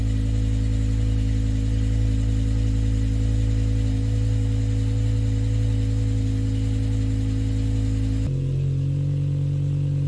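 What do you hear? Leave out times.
BMW E60 M5's V10 idling steadily just over 1,000 rpm through a custom İskender exhaust after a cold start.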